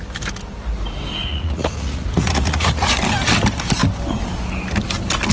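Handling noise inside a car cabin: rustling, scraping and a busy run of light clicks and knocks, starting about one and a half seconds in with one sharper click past the middle, as someone shifts in the driver's seat and reaches down toward the hood release.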